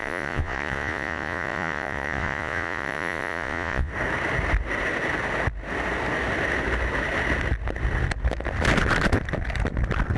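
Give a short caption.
Rushing, churning white water of a river weir, heard from a kayak passing through the weir's outflow.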